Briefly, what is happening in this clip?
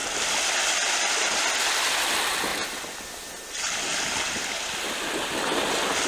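Wind and choppy water on open sea, with gusts rushing over the microphone that swell and ease.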